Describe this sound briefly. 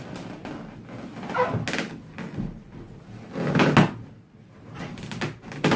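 Large latex balloon squeaking, rubbing and thumping under a person's weight as they sit and bounce on it, in irregular bursts that come and go.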